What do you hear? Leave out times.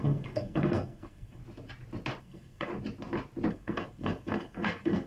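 Plastic end cap of an RO water purifier's membrane housing being twisted open by hand.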